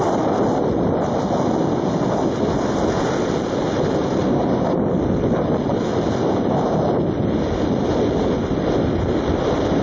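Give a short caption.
Wind rushing over the microphone of a camera carried by a skier moving downhill: a steady, loud rushing noise with only brief dips.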